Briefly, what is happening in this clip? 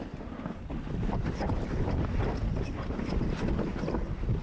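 Wind rushing over the microphone of a mountain bike descending a rough trail, with a constant rattle and many small knocks from the bike over rocks and roots.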